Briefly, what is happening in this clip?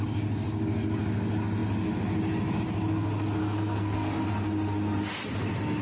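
Diesel locomotive of a freight train passing close, its engine running with a steady low drone.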